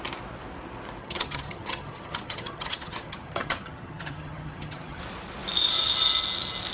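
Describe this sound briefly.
A plastic bag crinkling as it is snipped open with scissors.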